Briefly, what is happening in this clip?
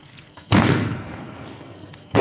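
A small aerial shot firework: a faint high hiss while the fuse burns.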